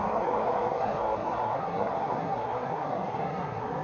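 Diesel railcar express train running past, a steady train noise that slowly grows fainter.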